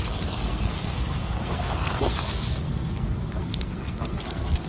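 Wind rumbling on the microphone at the water's edge, with small waves lapping against the shore. A hissing gust swells for the first half.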